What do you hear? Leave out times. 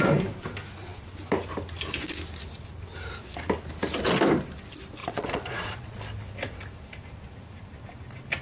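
Irregular metal clanks and knocks as an alternator is worked back down into its mounting in a tight engine bay, its case bumping against brackets and tubing.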